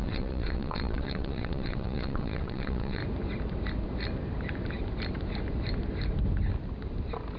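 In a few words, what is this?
fishing reel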